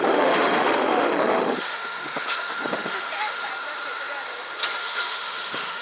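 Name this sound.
car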